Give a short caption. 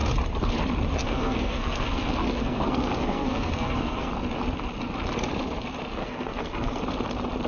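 Mountain bike rolling over a loose dirt and gravel trail: tyres rumbling and crunching, the bike rattling over bumps, with wind buffeting the microphone.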